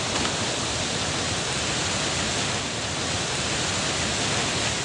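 Steady, even rushing noise with no distinct events, cutting off abruptly at the end.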